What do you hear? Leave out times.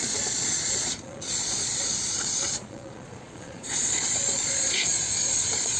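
Aerosol spray-paint can hissing in long bursts, broken by several short pauses.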